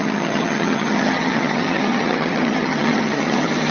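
UD Nissan heavy truck's diesel engine running while driving, with a thin high turbo whistle that rises slowly in pitch over the engine's steady hum.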